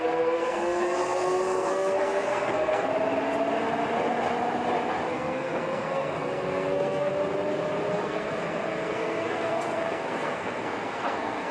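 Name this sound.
train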